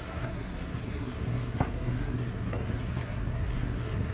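An engine running steadily with a low, even drone inside the boat's cabin, with a few light clicks or knocks over it.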